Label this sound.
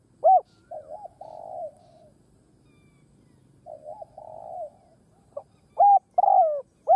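dove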